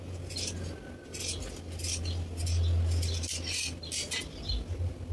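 Scissors cutting through fabric: a run of irregular snips, with a low steady hum beneath.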